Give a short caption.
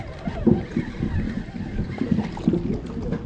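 Water lapping against a boat's hull, with irregular low knocks and bumps and some wind on the microphone.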